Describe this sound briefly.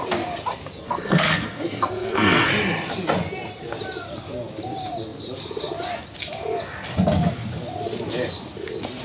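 Birds calling.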